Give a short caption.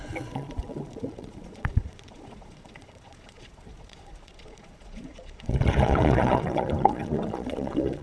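Scuba regulator breathing underwater.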